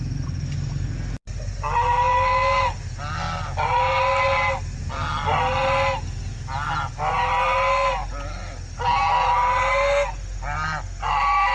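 Farm poultry calling: a run of about six long calls, each around a second, with shorter wavering calls between them, starting about two seconds in over a steady low hum.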